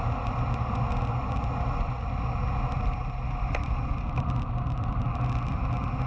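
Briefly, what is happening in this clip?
Steady rush of wind on the microphone and wheels rolling fast over asphalt during a downhill run.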